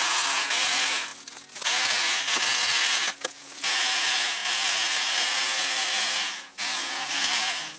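VOLTAGA battery-powered electric pole chainsaw running in four bursts with short pauses between them as it cuts regrowing bamboo low to the ground.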